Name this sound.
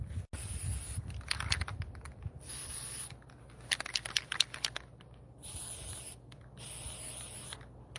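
spray can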